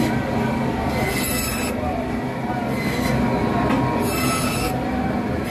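Electric band saw running, its blade giving short shrill screeches about a second apart as it cuts a whole fish crosswise into steaks through skin and backbone, over the machine's steady hum.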